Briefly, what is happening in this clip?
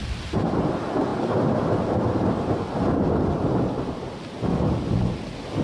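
Thunder in a thunderstorm.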